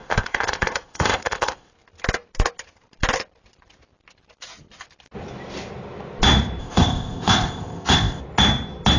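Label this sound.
hammer on anvil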